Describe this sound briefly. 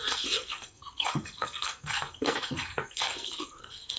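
Close-up chewing and wet mouth sounds of a person eating rice by hand, with many irregular sharp smacks.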